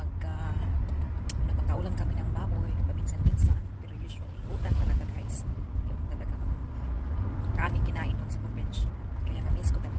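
Steady low rumble of a car heard from inside the cabin, with a few light clicks.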